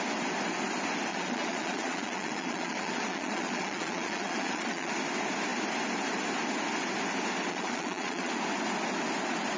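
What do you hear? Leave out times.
A waterfall's steady, even rush of falling water, holding the same level throughout.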